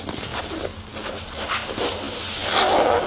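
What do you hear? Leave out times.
Soaked car sponges being squeezed by hand, giving a few wet squelches.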